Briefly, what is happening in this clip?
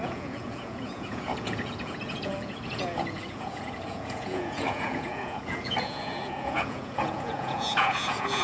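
Birds calling: a mix of short chirps and squawks.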